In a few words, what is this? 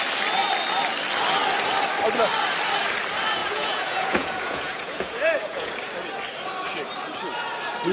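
horn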